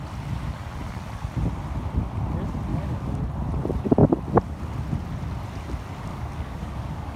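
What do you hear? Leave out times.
Wind rumbling and buffeting on the microphone, with small waves lapping in the shallows.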